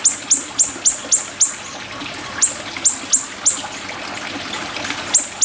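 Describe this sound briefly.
Siri-siri songbird calling.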